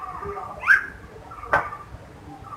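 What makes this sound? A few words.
chirp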